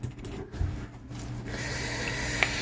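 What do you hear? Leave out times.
Pen writing on notepad paper.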